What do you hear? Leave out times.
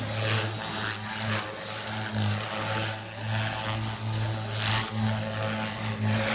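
Align T-Rex 470LT electric RC helicopter in flight.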